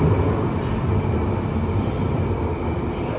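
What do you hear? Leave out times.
London Underground Piccadilly line 1973 Stock tube train pulling out and running off into the tunnel.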